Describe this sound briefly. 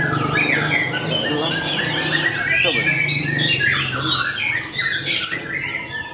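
Several caged songbirds singing and calling at once, a dense overlapping chorus of chirps and quick pitch-gliding notes.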